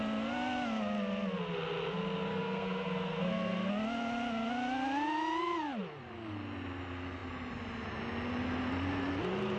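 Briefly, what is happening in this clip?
FPV quadcopter's brushless motors whining.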